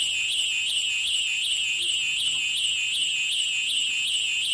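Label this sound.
alarm tone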